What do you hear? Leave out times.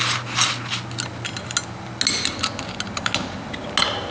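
Steel curved pick clicking and scraping against the shoes and coil springs of a 139QMB scooter centrifugal clutch as a clutch spring is pried off. Scattered sharp metal clicks and short scrapes.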